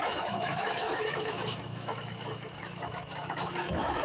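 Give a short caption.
Plastic toy dump truck being pulled across a rough concrete floor: its hard plastic wheels roll and scrape with a continuous gritty rasp and rattle that swells and fades in waves as it moves.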